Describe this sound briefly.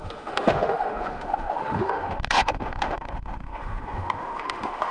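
Underwater recording: air bubbles gurgling and crackling with many sharp clicks over a low rumble, and a steady high whine that wavers slowly in pitch.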